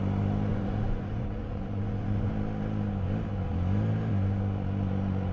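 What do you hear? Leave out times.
Benelli Cafe Racer 1130's three-cylinder engine and exhaust running at low, steady revs while creeping along in slow traffic.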